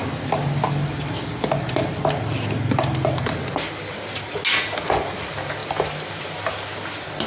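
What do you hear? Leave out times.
Metal spoon stirring a dry spice mix in a stainless steel bowl: irregular light clinks and scrapes against the bowl.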